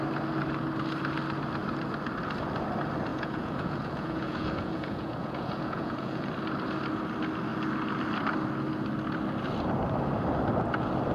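New Holland tractor engine running steadily under load, driving a rear-discharge muck spreader's beaters as they fling manure, with a constant rattle over the engine drone. It grows a little louder near the end.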